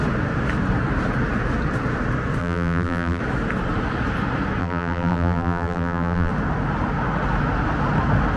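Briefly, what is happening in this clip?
Steady road traffic noise: cars running along the street below, heard as an even wash of sound.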